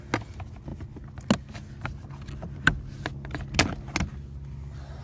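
Plastic under-dash trim panel of a Honda Civic being worked loose by hand: a handful of sharp clicks and knocks as its clips let go, over a steady low hum.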